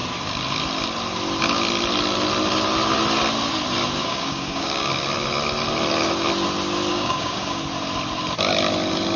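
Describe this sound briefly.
Crossfire CX250R dirt bike engine revving as it is ridden, its pitch rising and falling repeatedly through the throttle and gear changes.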